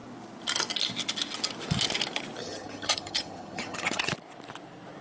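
Handling noise: a run of irregular clicks and crinkles as things are picked up and moved, stopping a little over four seconds in.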